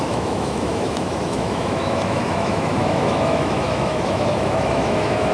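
Steady low outdoor background rumble, with a faint hum joining about halfway through and a single soft knock near the end.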